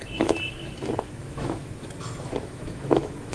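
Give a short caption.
Close-miked chewing of crispy fried chicken.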